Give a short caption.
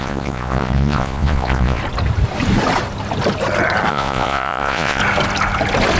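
Water splashing and slapping irregularly against the hull of a small wooden sailboat under way in choppy water, with wind rumbling on the microphone.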